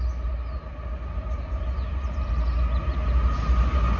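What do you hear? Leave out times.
BNSF freight train with several diesel locomotives approaching, its rumble growing steadily louder.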